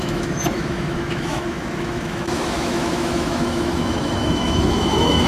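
CAF Urbos 100 tram moving off from a stop and passing close by, with a steady electric hum. About two-thirds in, a whine rises in pitch and grows louder as the traction motors speed up.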